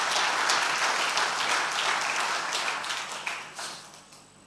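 Audience applauding, dense clapping that fades out about four seconds in.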